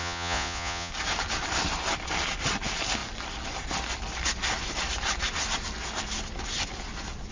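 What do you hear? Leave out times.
Paper towel rubbing and crinkling against a walking stick's black rubber tip as it is wiped, an uneven scratchy rustle.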